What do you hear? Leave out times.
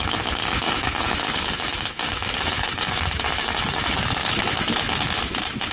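Neighbourhood Fourth of July fireworks.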